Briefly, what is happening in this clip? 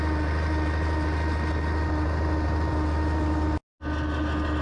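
Farmall 806's six-cylinder diesel engine running steadily under way on the road.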